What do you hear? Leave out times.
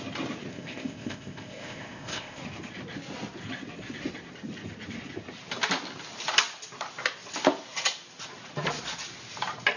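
Pencils scratching on paper.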